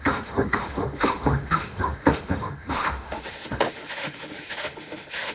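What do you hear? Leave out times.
Hand plane shaving a wooden hammer handle held in a vise.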